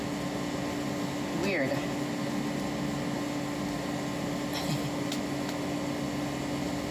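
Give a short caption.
Steady mechanical hum with a low constant tone from a room appliance.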